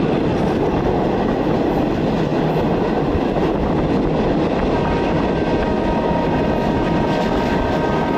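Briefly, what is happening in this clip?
Passenger train running along the track, a loud, steady rumble and rattle.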